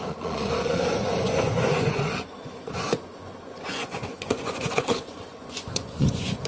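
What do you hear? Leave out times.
Box cutter slitting packing tape and scraping along a cardboard shipping box.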